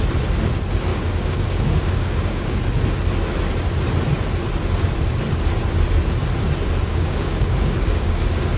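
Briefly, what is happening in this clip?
Heavy rain pelting a car's roof and windshield, heard from inside the moving car, over a steady low rumble from the car on the road.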